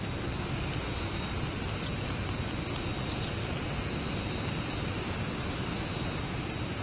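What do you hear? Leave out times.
Beaver gnawing and chewing tree sapling leaves and stems close to the microphone: irregular crisp crunching clicks over a steady low background rumble.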